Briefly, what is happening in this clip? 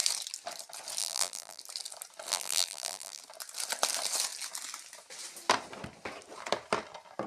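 Cellophane shrink-wrap being torn and peeled off a plastic DVD case.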